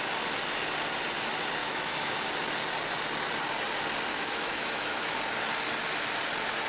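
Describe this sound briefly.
Steady drone of a light aircraft's piston engine and propeller heard inside the cabin, with constant hum tones under a wash of noise.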